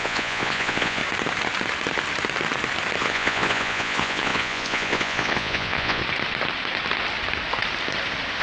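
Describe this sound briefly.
Steady rain falling on garden plants, with many separate drops heard hitting the leaves.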